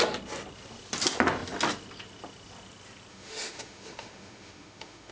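Hard plastic parts knocking and rubbing as a fish finder is lifted off its gimbal mount and the mount bracket is handled on a plastic box. There are sharp clacks a little under half a second in, a cluster of louder ones around two seconds, then lighter taps.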